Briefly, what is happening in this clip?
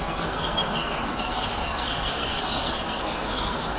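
Many small birds chirping continuously over a steady background hiss.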